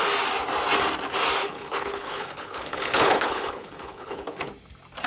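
Stiff plastic blister packaging, a clear cover over a black moulded tray, crinkling and rubbing as it is handled. There is a louder crackle about three seconds in, and the noise fades near the end.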